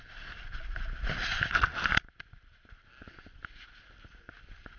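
Rubbing and rustling of a basset hound's ears and fur against a GoPro worn by the dog, loud for about two seconds and then cutting off suddenly. After that, quieter handling noise with scattered light ticks.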